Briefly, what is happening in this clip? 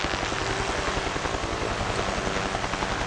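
Military helicopters, a UH-1 Huey and an OH-6, hovering low, with a steady rapid rotor beat and turbine sound.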